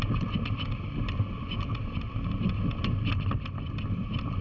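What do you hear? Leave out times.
Yamaha TW200's single-cylinder four-stroke engine running steadily as the bike rides a loose, rocky dirt trail, with frequent rattles and knocks from the bike jolting over the rocks.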